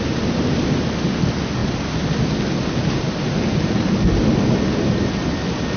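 Thunder rumbling low and continuously through a thunderstorm, with a sharper low boom about four seconds in, over a steady hiss of rain.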